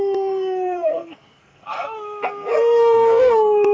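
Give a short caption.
Chocolate Labrador howling in long, held, slowly falling howls.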